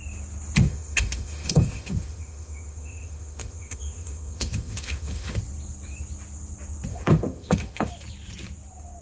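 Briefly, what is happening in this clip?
Stone roller knocking and rolling on a flat stone grinding slab as lovi fruit is crushed for pickle: irregular thuds and clacks.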